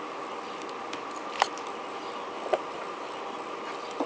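A coin prying apart the stacked plastic sections of a threading tool: a sharp click about one and a half seconds in and a smaller one near three seconds, over a steady faint hum.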